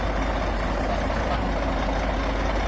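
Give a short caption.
Heavy truck engine idling steadily, a constant low drone with no change in pitch.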